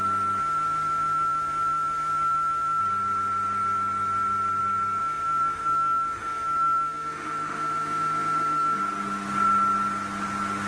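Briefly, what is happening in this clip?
IMER Masonry 750 electric brick saw running with a steady high whine, its blade cutting through hollow clay bricks.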